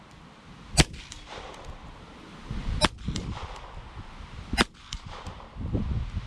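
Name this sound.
pistol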